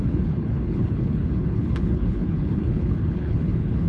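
Steady low rumble of a Boeing 737-800's CFM56-7B engines and airflow heard inside the cabin during the approach, with one faint click about two seconds in.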